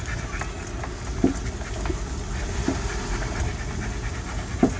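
Car rolling slowly along a dirt road, heard from inside the cabin: a steady low rumble of tyres and body, with scattered clicks and three sharper knocks from the rough surface.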